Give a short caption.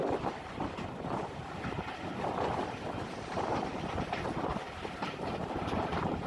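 Wind buffeting the microphone from a window of a moving heritage steam-hauled train, over the rumble and irregular clatter of the carriages running on the track.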